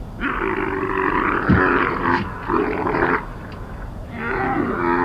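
Dromedary camels bellowing: two long, drawn-out roaring calls, the second starting about four seconds in.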